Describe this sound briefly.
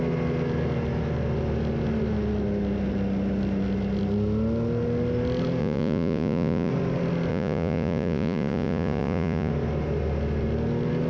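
Can-Am Maverick X rc 1000's Rotax V-twin engine running at low, steady revs as the side-by-side drives along.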